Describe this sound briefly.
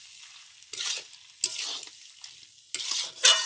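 Metal spatula scraping and clinking against a steel kadhai as chopped goat offal is stirred while it fries with a sizzle.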